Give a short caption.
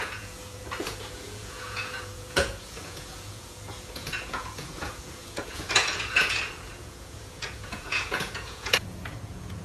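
Wooden slats of a homemade treadmill's slat belt knocking and clattering as the belt and frame are handled, in scattered clicks and short rattles.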